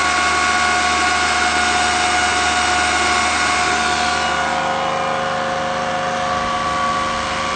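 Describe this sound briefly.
Antminer S9 Bitcoin miner's 120 mm cooling fans running at full speed.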